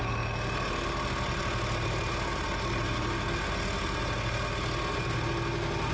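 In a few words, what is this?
grinding wheel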